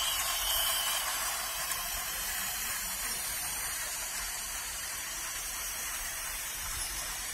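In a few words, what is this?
toy train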